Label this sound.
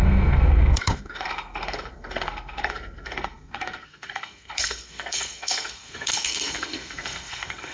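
screwdriver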